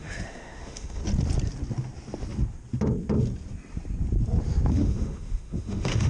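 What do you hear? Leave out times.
Landing net holding a freshly caught lake trout being hauled into a boat: irregular knocks, rustling and scrapes of the net and fish against the boat, over a low rumble of handling noise on the microphone.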